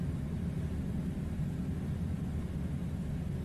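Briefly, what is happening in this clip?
Air conditioner running: a steady low hum and rumble with a faint hiss of air, unchanging throughout.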